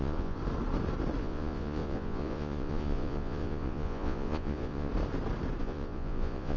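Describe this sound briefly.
Steady wind rush on the microphone over the hum of a Kawasaki Versys 650 parallel-twin motorcycle cruising at constant highway speed.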